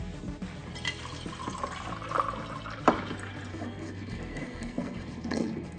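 Water running from the spigot of a glass beverage dispenser into an empty tomato sauce can, filling it, with a few light knocks along the way, the sharpest a little after two and a half seconds in.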